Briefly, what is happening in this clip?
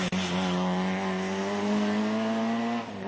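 Rally car engine at high revs on a stage, its pitch rising and falling again and again through gear changes and lifts, getting louder as the car approaches.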